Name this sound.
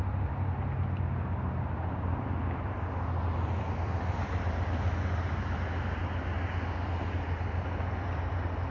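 diesel locomotive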